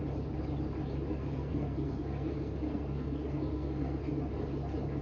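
Steady machine hum with a rushing noise underneath, unchanging throughout.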